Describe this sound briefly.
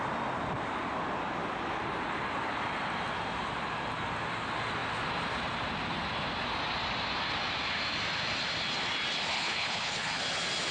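Boeing 747-400 airliner's four turbofan engines on final approach, a loud, steady jet noise.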